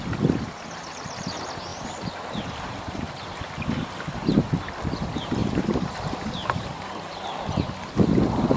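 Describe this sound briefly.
Kayak under way on open water.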